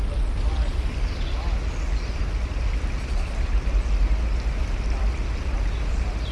Wolfheze, Netherlands - Vallende Eikels
Acorns falling in the woods near Wolfheze. Stream, wind in trees, voices, motorway traffic in background